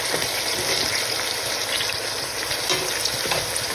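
Veal shanks with onion and spices frying in oil in a pot: a steady sizzle with a few faint crackles, as the meat is browned before any water goes in.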